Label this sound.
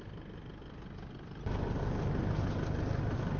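car engine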